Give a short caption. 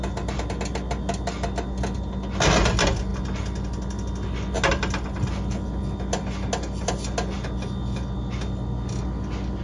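Frying pan of cooking oil heating on an electric stove: faint, fine ticking and crackling over a steady low hum.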